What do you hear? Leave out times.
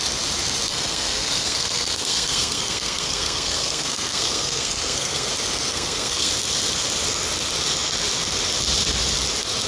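Stick (SMAW) welding arc burning on a carbon steel pipe: a steady sizzling hiss as the electrode melts into the joint.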